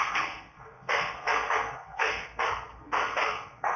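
Chalk writing on a blackboard: short scratchy strokes and taps, several in quick succession, coming in clusters about once a second.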